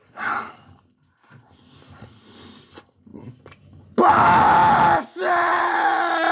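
A man yelling loudly with his mouth full of food, in two bursts: a short yell, then a longer held one whose pitch drops off at the end. Before that, faint chewing sounds.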